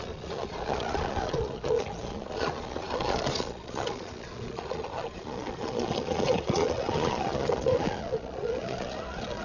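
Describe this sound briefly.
RC scale crawler driving over rock and loose gravel: stones click and crunch under its tyres, and the whine of its small electric motor rises and falls with the throttle.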